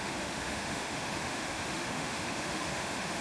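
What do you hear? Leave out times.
A wide, low river waterfall spilling over a curved rock ledge into a deep pool: a steady rush of falling water.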